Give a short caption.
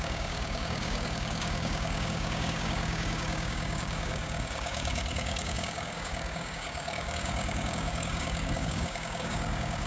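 Farmall H tractor's four-cylinder engine running steadily at low speed as the tractor moves slowly along, with a few brief dips.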